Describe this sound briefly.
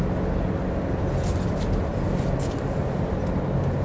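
Steady low rumble, with a few faint, brief rustles and ticks as tomato stems and leaves are handled.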